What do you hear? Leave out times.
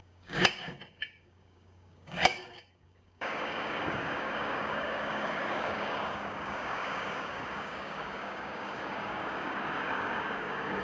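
Kitchen knife cutting up a small pineapple: a run of crunching cuts through the tough rind and sharp knocks on the countertop and a plate, with short pauses between them.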